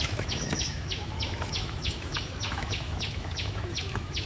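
A high chirping call repeated in a fast, even rhythm, about four chirps a second, over a low rumble.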